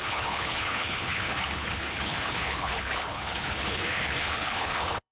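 Toy RC racing boat running fast in circles in a tub, its propeller churning and splashing the water. It cuts off suddenly about four and a half seconds in.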